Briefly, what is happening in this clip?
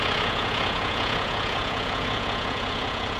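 A military cargo truck's diesel engine idling steadily.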